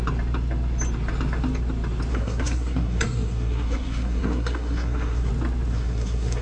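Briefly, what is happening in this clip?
Diesel engine of a tracked earthmover running steadily under working load, heard from inside its cab as a constant deep drone.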